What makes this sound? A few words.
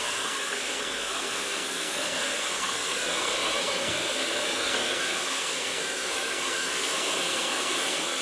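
hair dryer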